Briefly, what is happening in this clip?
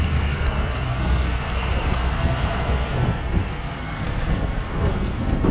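City riding noise recorded from a moving bicycle: a steady low rumble of wind and traffic.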